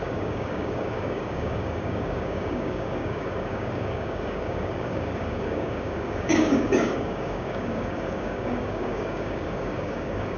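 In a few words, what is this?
room noise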